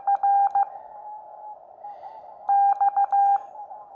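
Morse code sidetone from a Xiegu transceiver, keyed by hand on a Bencher BY-1 iambic paddle: one steady beep tone sent as dots and dashes in three groups, spelling out the call sign M0FXB. The transceiver is in CW training mode, so nothing is transmitted.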